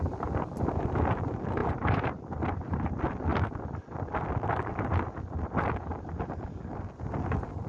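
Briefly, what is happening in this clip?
Wind buffeting the microphone in uneven gusts on the open deck of a moving ferry.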